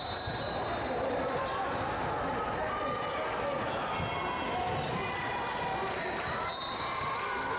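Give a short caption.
Busy basketball gym: many voices talking and calling out at once, with basketballs bouncing on the hardwood floor, all echoing in a large hall.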